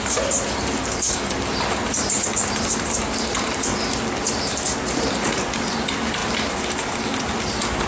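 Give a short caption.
Two Shetland lambs sucking at rubber bottle nipples: an irregular patter of small wet smacks and clicks.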